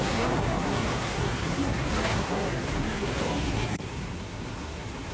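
Ocean surf and wind: a steady rush of waves that swells and eases, dropping suddenly to a quieter level about four seconds in.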